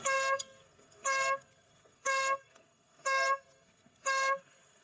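A race committee's horn sounding five short, evenly spaced blasts, about one a second. This is the final-seconds countdown to a sailboat race start.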